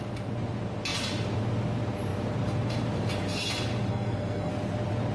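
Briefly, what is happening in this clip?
Steel tube pieces clinking and knocking against a steel welding table as they are handled and set down, in irregular strokes over a steady low machine hum.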